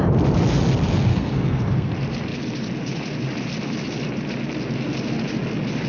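Movie explosion of a boat blowing up on a lake, its deep rumbling tail loud at first and dying down over about two seconds into a steady crackling rush of burning fire.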